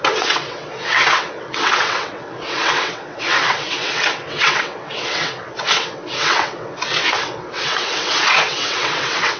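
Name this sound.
spoon stirring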